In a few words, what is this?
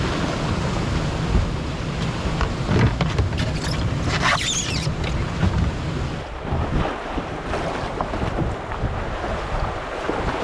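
rapids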